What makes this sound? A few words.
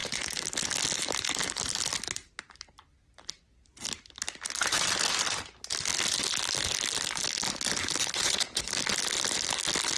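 plastic wrapper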